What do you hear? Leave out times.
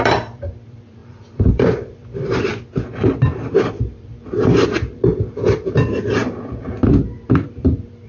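Irregular knocks and clinks of a measuring cup and a knife against a stainless steel canister and a stone counter, with scraping and rustling in between, as an ingredient is scooped out of the canister.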